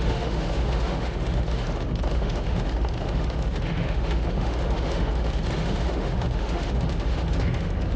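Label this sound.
rain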